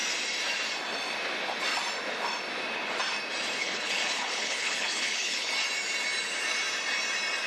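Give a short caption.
Cars of a mixed freight train rolling past: a steady rush of steel wheels on rail, with thin, high wheel squeals coming and going.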